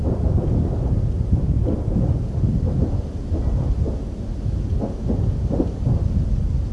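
Wind buffeting the microphone: a continuous low rumble that rises and falls in uneven gusts.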